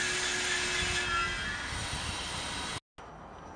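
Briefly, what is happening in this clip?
Regional passenger train with an E.464 electric locomotive rolling through a curve.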